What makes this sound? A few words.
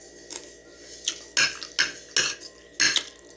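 cutlery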